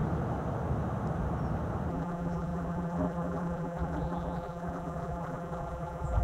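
Distant BR Britannia-class Pacific steam locomotive 70013 working hard at speed, heard across the valley as a steady low rumble. A few faint bird chirps sound over it.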